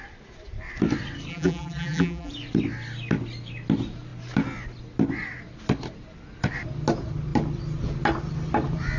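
A wooden tool handle knocking down loose soil and bricks to tamp them level: about fifteen sharp blows, a little under two a second, starting about a second in.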